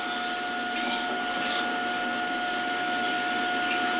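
Steady background hiss with a constant high whine running through it, and a few faint paper crinkles as a greeting card is handled and read.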